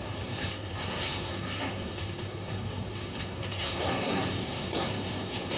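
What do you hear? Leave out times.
Stir-frying in a wok on a gas burner: food sizzling while a metal ladle scrapes and clanks against the wok as it is stirred and tossed.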